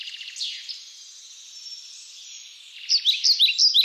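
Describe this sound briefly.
A songbird singing.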